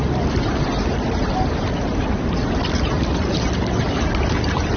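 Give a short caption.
Shallow water lapping and trickling at the shore edge, with small splashes and drips scattered through.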